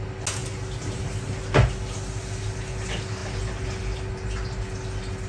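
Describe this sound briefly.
Ceramic plate and steel spoon clinking and knocking against a metal cooking pot as chopped garlic, onion and green chillies are tipped in: a few sharp clinks and two duller knocks, spread out over a steady low hum.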